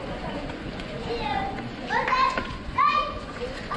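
High-pitched voices calling out: several short calls in the second half, over a low steady background of street noise.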